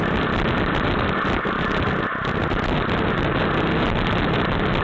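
Motorcycle riding at road speed: engine running under a loud, steady rush of wind over the on-bike camera's microphone.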